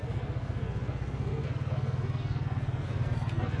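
A steady low engine rumble, even and unbroken, from a motor vehicle idling, with faint voices behind it.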